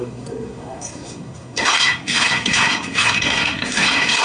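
A wooden spatula stirs dry-roasting peanuts in a pan, with the peanuts rattling and scraping against the pan. It starts about two seconds in and goes on in quick repeated strokes.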